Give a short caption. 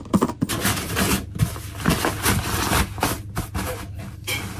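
Handling noise.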